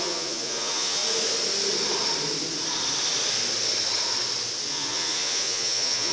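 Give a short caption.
Fan flywheel of an air-resistance rowing machine whooshing steadily, swelling slightly with each pull of the handle.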